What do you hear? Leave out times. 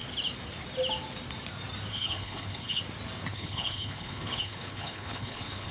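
Night insects trilling and chirping steadily, with a quick rhythmic chirp in the first part.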